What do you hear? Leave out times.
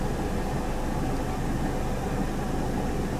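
An engine idling steadily: an even, low running hum with no change in pitch.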